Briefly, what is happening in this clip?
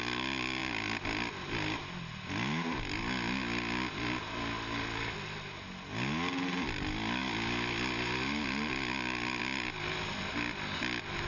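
2006 Honda TRX450R quad's single-cylinder four-stroke engine revving under throttle, its pitch climbing and falling again and again as the rider accelerates, shifts and backs off around a dirt track.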